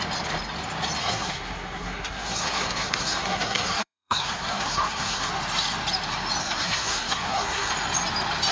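Komatsu D31A crawler bulldozer's diesel engine running steadily under load as it pushes rock fill, with faint scattered clinks of rock and tracks. The sound cuts out completely for a moment just after three and a half seconds in.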